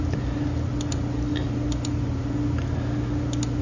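Light computer keyboard keystrokes: about half a dozen scattered clicks, several in quick pairs, over a steady low hum.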